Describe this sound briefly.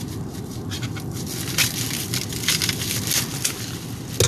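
Clear plastic wrapping crinkling as it is handled and peeled off.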